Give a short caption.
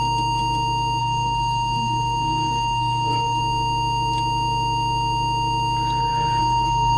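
Steady, single-pitch audio test tone over a low hum: the tone modulating a CB radio transmitter while its FM deviation is being set. A few faint ticks sound over it.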